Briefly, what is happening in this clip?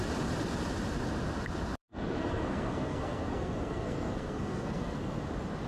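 Ocean surf breaking and washing up over a rocky shore, a steady rushing roar, with wind noise on the microphone.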